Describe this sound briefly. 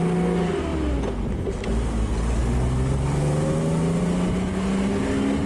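1969 Mercedes-Benz 280SL's fuel-injected straight-six accelerating through the four-speed manual gearbox.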